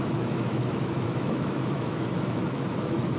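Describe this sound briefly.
Steady low rumble of a car driving, heard from inside the cabin.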